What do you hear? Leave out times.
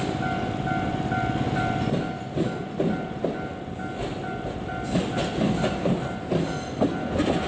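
JR Kyushu 787 series electric train rolling slowly over a level crossing, its wheels clicking and thumping over the rail joints, with the crossing's warning bell ringing throughout.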